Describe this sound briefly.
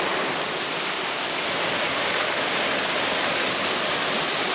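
Small waterfall pouring into a pool.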